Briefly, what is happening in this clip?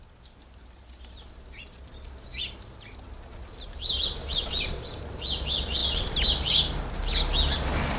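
House sparrows chirping.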